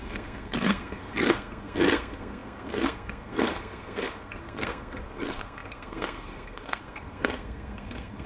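Chewing a Doritos Screamin' Sriracha tortilla chip: a run of crisp crunches, about two a second at first, growing fainter and sparser toward the end.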